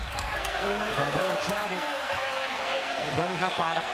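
Basketball broadcast audio: a play-by-play commentator talking over steady arena crowd noise, with a basketball bouncing on the hardwood court.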